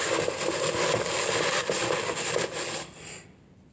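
Rummaging through a cardboard box of packaged food: paper packing and packets rustling and crinkling, with small clicks and knocks. It stops about three seconds in.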